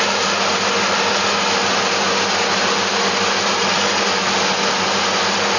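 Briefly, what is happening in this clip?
An engine running steadily at constant speed: an even, continuous machine hum that does not change.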